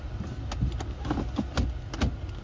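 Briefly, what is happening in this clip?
Volvo V60 automatic gear selector being moved repeatedly through its positions.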